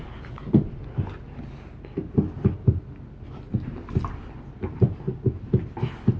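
Two bull terriers play-fighting on carpet: an irregular string of short, low thuds and scuffles from their paws and bodies, several a second.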